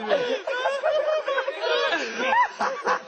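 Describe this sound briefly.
Several people laughing together, their voices overlapping, with bits of speech mixed in.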